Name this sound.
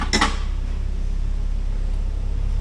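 small parts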